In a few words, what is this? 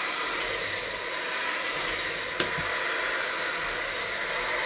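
hand mixer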